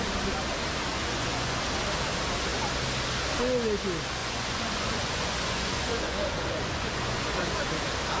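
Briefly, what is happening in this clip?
Steady rush of water falling down Dubai Mall's multi-storey indoor waterfall, with crowd voices chattering around it.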